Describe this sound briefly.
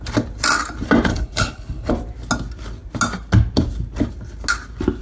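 Hands kneading a stiff, rested dough in a stainless steel bowl, pressing and folding it to make it smooth.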